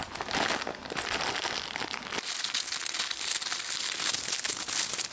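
Plastic bubble-wrap packaging crinkling and rustling as it is pulled open by hand, a steady run of fine crackles.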